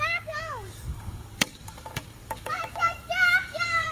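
A toddler's high-pitched voice calling out in short wordless bursts near the start and again through the last second and a half, with one sharp knock about one and a half seconds in.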